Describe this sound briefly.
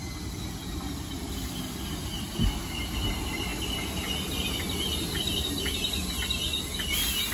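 Merseyrail electric multiple unit pulling into a station and braking to a stop.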